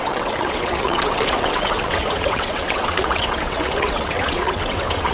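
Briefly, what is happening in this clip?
A stream of water flowing steadily, with a few short high chirps in small clusters.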